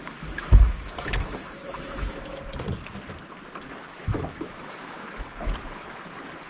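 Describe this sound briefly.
Water lapping against a bass boat's hull, with a few dull knocks on the boat.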